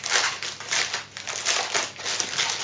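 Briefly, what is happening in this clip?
Thin plastic shopping-bag sheets crinkling continuously as fanned, tied layers are peeled apart and fluffed out by hand into a flower.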